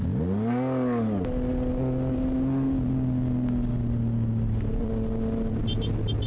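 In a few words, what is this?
motorcycle engine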